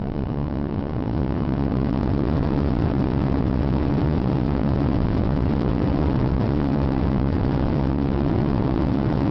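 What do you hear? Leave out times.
Jet airliner landing, heard from the cabin over the wing.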